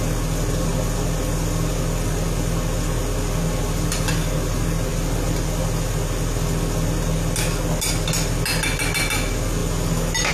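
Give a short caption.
A metal spoon clinking and scraping against a stainless-steel saucepan as artichoke cream is spooned out.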